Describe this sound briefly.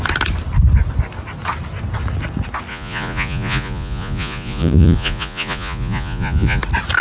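Miniature schnauzer panting on a walk, with scattered light clicks and swells of low rumble.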